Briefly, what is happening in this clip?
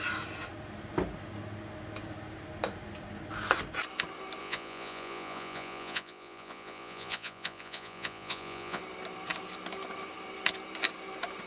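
A broad-bladed kitchen knife slicing eggplant into strips on a bamboo cutting board.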